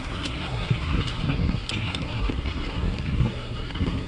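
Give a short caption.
Mountain bike rolling fast down a dirt trail: steady wind rush over the microphone and tyre noise, with frequent clicks and rattles from the bike over bumps.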